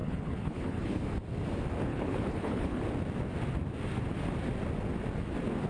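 Wind buffeting the microphone of a skier's camera while skiing fast downhill: a loud, steady rush heaviest in the low end, with no let-up.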